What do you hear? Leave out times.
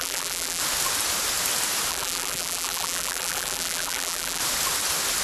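Steady rain: an even hiss of many drops, brightest in the high end, with no thunder and no rise or fall in level.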